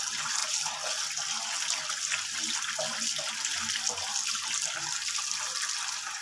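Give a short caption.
Water running from a tap into a sink, in several short stretches broken by abrupt silences.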